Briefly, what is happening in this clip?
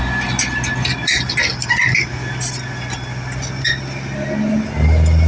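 Straight-piped Detroit Diesel Series 60 inline-six in a Freightliner Cascadia pulling away with a loaded trailer.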